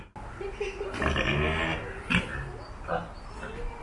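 A pig calling several times. The longest run of calls comes about a second in and lasts nearly a second, with shorter calls after it. The sound drops out briefly just after the start.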